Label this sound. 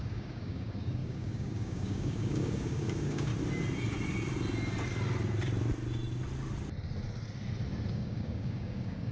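street traffic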